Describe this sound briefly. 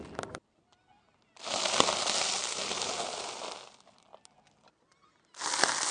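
Small glass vials cracking and breaking under a car tyre.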